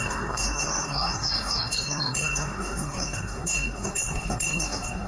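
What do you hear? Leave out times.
A small bird chirping and twittering in quick, high notes, some sliding downward, over a steady low hum.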